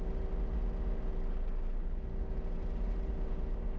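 Kubota KX033-4 mini excavator's three-cylinder diesel running at high throttle, heard from inside the cab. The engine note holds steady with no sag, during a road test for a power loss after a fuel filter change.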